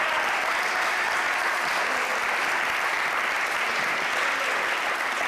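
Audience applauding steadily; the clapping starts abruptly just after the beginning.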